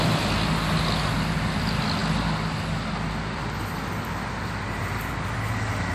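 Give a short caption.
Road traffic going by.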